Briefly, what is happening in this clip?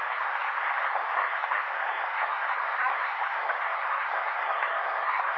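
Shallow rocky stream babbling over stones: a steady, even rush of water with no change in level.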